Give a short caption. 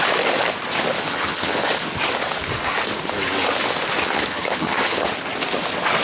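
Footsteps pushing through ferns and brush undergrowth, foliage swishing.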